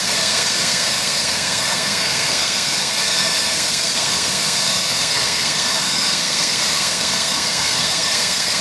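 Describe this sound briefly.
Eurocopter EC135 P2 helicopter running steadily: the whine of its twin Pratt & Whitney Canada PW206B2 turboshaft engines over the rotor noise.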